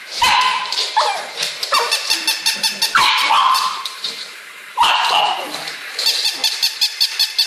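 High-pitched dog barks and yips: sharp calls about half a second, three and four and a half seconds in, each falling in pitch, with fast runs of short rattling yaps between them.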